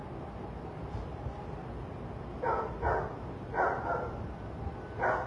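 A dog barking five times, in two quick pairs and then a single bark near the end, over low steady outdoor background noise.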